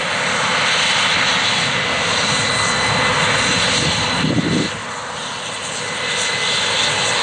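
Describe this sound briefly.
Case IH 9120 combine harvester running under load as it cuts and threshes wheat: a steady, dense machine sound of diesel engine, threshing rotor and header, with a thin high whine held throughout.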